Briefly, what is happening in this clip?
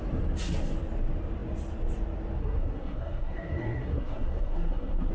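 Articulated BRT bus running along its busway, heard from inside the cabin: steady engine and road rumble under a constant hum.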